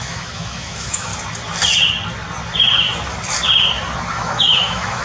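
Four short, high-pitched calls about a second apart, over a faint steady hiss, with a few sharp high ticks.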